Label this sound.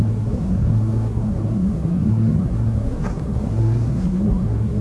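boat engine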